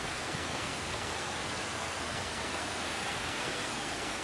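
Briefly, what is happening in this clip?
Amicalola Falls' falling water: a steady, unbroken rush that holds at the same level throughout.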